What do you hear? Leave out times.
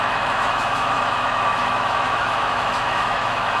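Model V100 diesel locomotive standing with its sound decoder playing a steady diesel idle through its small speaker, an even engine hum with a faint high whine.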